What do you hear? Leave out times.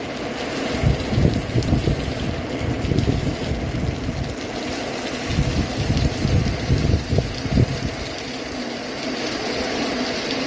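Heavy rain from Hurricane Julia falling steadily.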